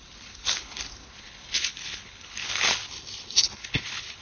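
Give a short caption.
Dry grass tufts crackling and tearing as a hand grips and tugs at them, with irregular sharp snaps of brittle stems.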